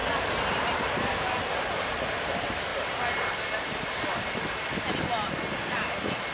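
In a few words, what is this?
jet airliner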